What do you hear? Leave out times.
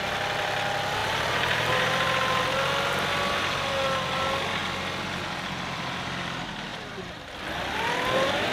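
John Deere 2038R compact tractor's three-cylinder diesel engine running under load while it works stumps.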